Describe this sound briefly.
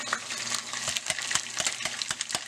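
Ground beef and kidney beans sizzling in a pot on the stove, with a wooden spoon scraping and knocking as the beans are emptied from the can and stirred in. Scattered clicks and knocks.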